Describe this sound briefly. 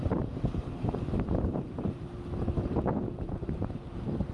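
2014 Gleaner S78 combine's diesel engine running as the machine drives and turns, with wind buffeting the microphone.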